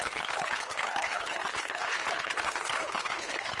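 Applause and cheering from a group of people: many hands clapping in a dense, irregular patter, with a few voices calling out over it.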